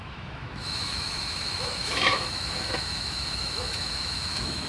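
Gas stove burner turned on about a second in: gas hissing steadily with a high whistle on top.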